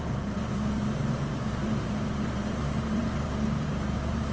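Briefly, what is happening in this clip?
Motorboat engine running at a steady cruising speed: a low, even hum mixed with the rush of wind and water, heard from on board.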